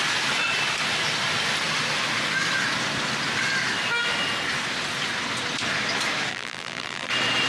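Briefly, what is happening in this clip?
Steady street traffic noise, with short vehicle horn toots several times.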